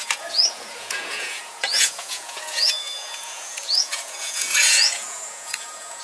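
Short rasping, rubbing sounds of a hand pressing and turning cheese parathas on a hot iron tawa, with a few sharp clicks. A bird repeats a short rising chirp about once a second.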